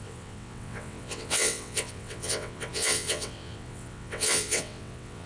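Center punch clicking against the steel tube of a push-mower handle, marking a drilling spot: three sharp clicks about a second and a half apart, with a few lighter ticks between them.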